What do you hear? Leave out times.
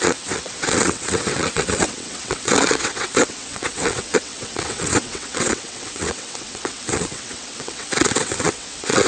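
Fine-tipped pen writing Japanese characters on paper: faint, short scratching strokes in quick, irregular succession, each stroke of a character a separate scratch.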